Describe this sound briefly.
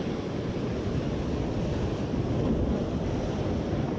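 Ocean surf washing over and breaking against a rocky lava shoreline, with wind buffeting the microphone.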